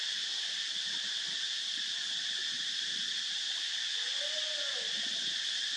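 Steady high-pitched drone of an insect chorus, with a faint short call that rises and then falls about four seconds in.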